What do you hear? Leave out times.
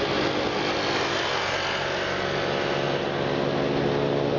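Airbus A330-243F freighter's Rolls-Royce Trent 700 jet engines running at taxi power.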